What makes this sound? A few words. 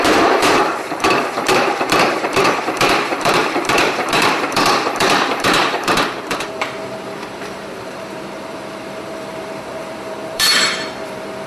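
forging hammer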